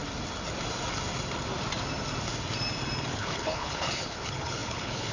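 Steady roar of gas burners with beef sizzling in cast-iron skillets.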